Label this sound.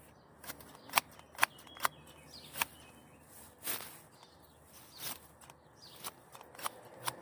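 garden work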